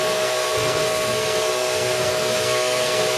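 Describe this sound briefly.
Mercedes-AMG F1 W07 Hybrid's turbocharged V6 running stationary.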